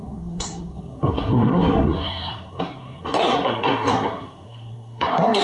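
Three short clusters of knocks and sliding clatter, like household things being handled or a drawer moved, over a faint low hum.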